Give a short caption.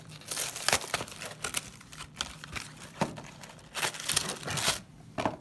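Cardboard box of a frozen pot pie being handled and opened, and the plastic-wrapped pie pulled out.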